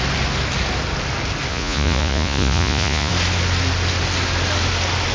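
Tour boat's engine running with a steady low drone under the rush of churning water along the hull; the drone grows louder about two seconds in.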